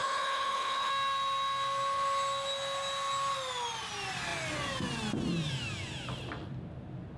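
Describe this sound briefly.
Compact trim router running at full speed.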